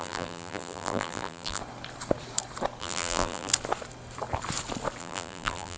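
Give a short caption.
Close-miked chewing of a crunchy fried egg roll: irregular crunches, crackles and wet mouth clicks.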